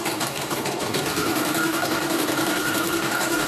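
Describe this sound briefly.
CNY E900 computerized embroidery machine stitching a design at speed.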